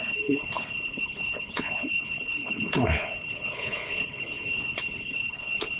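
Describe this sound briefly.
Close-up eating sounds: slurping and chewing of noodles and rice eaten by hand.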